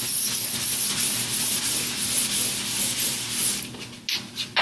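Chalkboard eraser rubbed back and forth across a blackboard, a soft scratchy hiss that fades out after about four seconds. Two short taps follow near the end.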